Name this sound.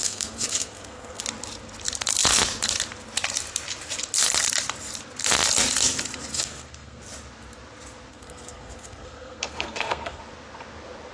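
card pack wrapper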